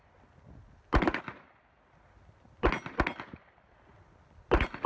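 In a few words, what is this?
handgun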